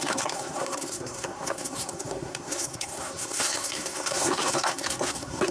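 Rustling, clicks and light knocks of objects being handled, busiest about three and a half to four and a half seconds in, with one sharp click near the end.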